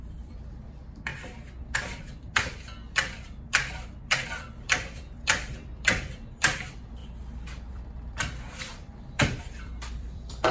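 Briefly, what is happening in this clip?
Metal burnishing trowel stroking over wet black Venetian plaster.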